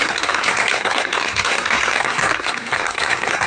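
Crowd applauding, many hands clapping together in a dense, steady patter.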